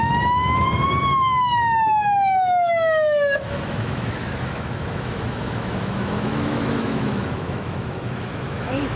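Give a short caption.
Engines of a slow convoy of motorcycles and road vehicles running steadily as they pass. Emergency-vehicle sirens give a couple of short blips.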